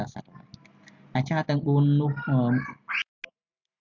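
A voice speaking Khmer, reading a text aloud in short phrases with pauses, followed by a few short clicks near the end.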